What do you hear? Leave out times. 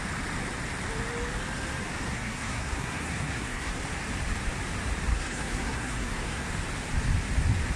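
Steady rush of a shallow mountain river running over rocks.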